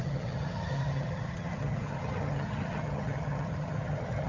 Beselich Niedertiefenbach - at the edge of a limestone quarry
ambience near limestone quarry (impatient little girl waiting for the recordist to finish)
(Sony PCM D50, DPA4060)
Germany, 28 October, 11:55